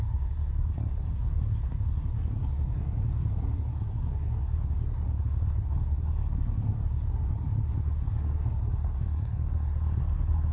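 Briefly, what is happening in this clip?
Engine and road noise of a moving vehicle on the go, running steadily.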